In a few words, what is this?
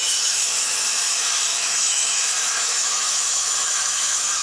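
circular saw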